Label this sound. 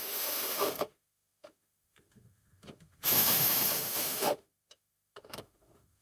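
cordless ratchet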